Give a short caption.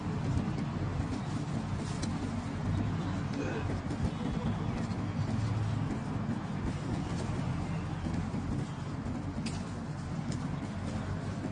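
Outdoor city ambience.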